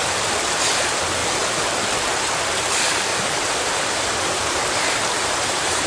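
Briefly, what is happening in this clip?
Steady rushing of a mountain river.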